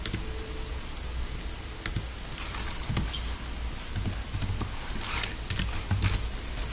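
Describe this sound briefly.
Typing on a computer keyboard: irregular key clicks in short runs with brief pauses.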